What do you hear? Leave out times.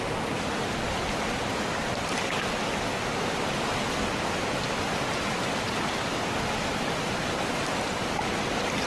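Fast mountain river, the Bashkaus, rushing steadily over rocks and riffles. A few faint short clicks are heard.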